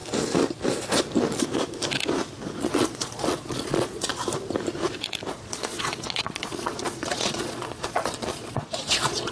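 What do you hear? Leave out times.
Soft, powdery ice blocks being bitten and chewed close to the microphone: a long run of crisp crunches and crackles, with several louder bursts of crunching as fresh bites are taken.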